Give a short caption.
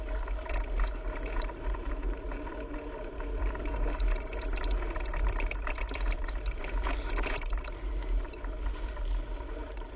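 Mountain bike rolling fast along a dirt trail, heard from a GoPro mounted on the bike: steady tyre rumble and wind buffeting on the microphone, with frequent small clicks and rattles from the bike and camera mount.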